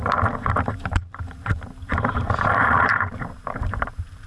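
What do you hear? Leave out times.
Muffled rumble and handling noise from a gun-mounted action camera in its housing, jostled as the player moves, with scattered knocks and clicks.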